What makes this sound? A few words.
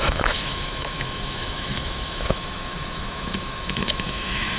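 computer keyboard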